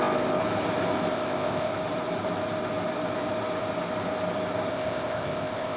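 Standard Modern 1660 engine lathe running steadily with its spindle at 640 rpm in high range, a constant gear whine over the drive's running noise. Near the end it is shut off and quickly runs down to a stop.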